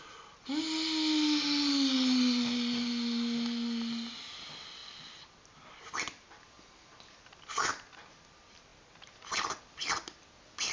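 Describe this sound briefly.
Two long, drawn-out vocal tones.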